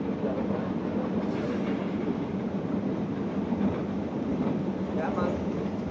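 Escalator running: a steady mechanical rumble and rattle of the moving steps and handrail drive, heard from on board. Faint voices come in about five seconds in.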